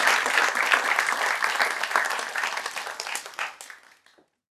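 Audience applauding, a dense crowd of clapping hands that fades out about four seconds in.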